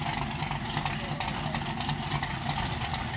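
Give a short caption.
Lifted mud trucks' V8-type engines running and revving under load as a stuck pickup is pulled out of the mud on a tow strap.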